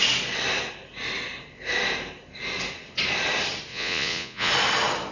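A woman panting hard after climbing many flights of stairs, about one heavy breath a second.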